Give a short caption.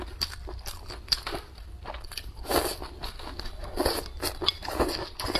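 Close-miked chewing and crunching of mouthfuls of spicy cold kelp-shred salad and rice with boneless chicken feet.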